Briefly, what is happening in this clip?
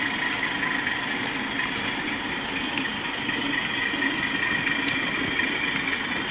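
Model railway train with a DCC sound-fitted locomotive running: a steady engine sound from the decoder's speaker mixed with the whirr of wheels on track, and a few sharp clicks along the way. It eases slightly as the train draws away.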